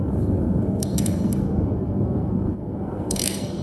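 A steady low hum, with a few light clicks about a second in and a short, brighter rasp a little past three seconds in.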